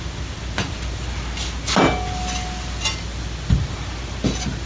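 A few quiet clicks and taps of a metal putty knife working fiberglass mesh drywall tape against the wall. About two seconds in comes a sharper click followed by a short ringing note.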